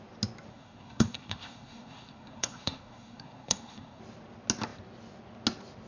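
Small plastic rocker switches on a 7-port individually switchable USB 2.0 hub (XYSTEC/Pearl) being flipped on and off by finger: about a dozen sharp clicks at irregular intervals, some in quick pairs. The switches are worn, with intermittent contacts that make the ports drop out.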